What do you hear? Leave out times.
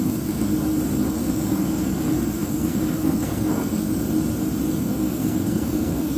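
Steady motor hum and hiss of air from an airbrush setup, as the airbrush sprays thinned paint.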